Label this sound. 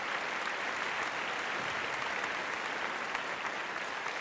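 applause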